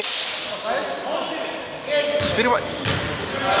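Court sounds from an indoor basketball game: a sudden hiss near the start that fades over about a second, then a short shout and a couple of thumps.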